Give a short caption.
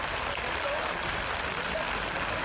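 Steady rain and floodwater running through a street, an even hiss throughout.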